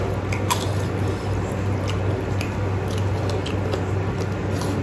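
Eating by hand: chewing, and fingers squishing rice and daal together on steel plates, with scattered short clicks.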